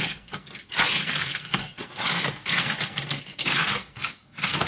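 Plastic Trackmaster toy trains clattering and knocking against each other and the plastic tub as a hand rummages through the heap, in several short bursts of rattling.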